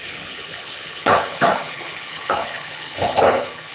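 Sliced snake gourd and potato frying in a steel kadai on a gas flame, with a steady sizzle. A few sharp scrapes and clinks of a metal spatula stirring against the pan come through it.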